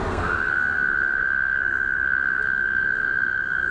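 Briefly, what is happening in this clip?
A male toad calling: a long, unbroken, high-pitched trill held steady at one pitch.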